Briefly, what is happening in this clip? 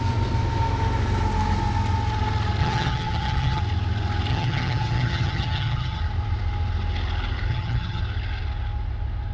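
Freight train of loaded crude-oil tank cars rolling past at close range, wheels clicking over the rail joints under a heavy rumble.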